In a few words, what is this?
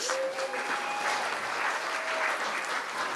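crowd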